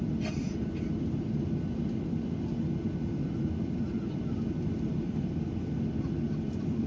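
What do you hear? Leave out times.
Cabin noise of a Boeing 737 taxiing after landing, heard from a window seat over the wing: the jet engines' steady drone at taxi idle with a faint high whine.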